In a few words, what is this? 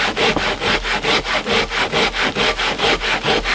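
hand saw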